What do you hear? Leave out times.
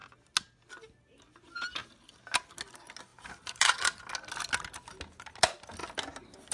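Sharp plastic clicks and knocks from a Fire-Lite BG-12SL fire alarm pull station being handled and opened by hand.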